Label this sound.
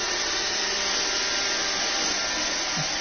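robot vacuum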